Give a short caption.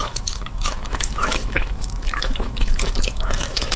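Close-miked eating of spicy stir-fried shellfish: many sharp, irregular crunches as shells are bitten and broken apart, with chewing.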